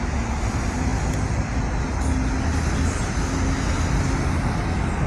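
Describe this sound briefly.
Steady low rumble of distant outdoor traffic noise.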